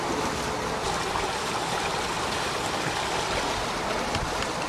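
Steady rushing noise of water along the hull of a sailing yacht under way, mixed with wind.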